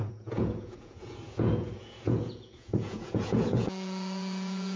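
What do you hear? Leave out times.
Fast back-and-forth hand-scrubbing strokes on the bare, wet wood of an old wooden speaker cabinet, in runs broken by short pauses.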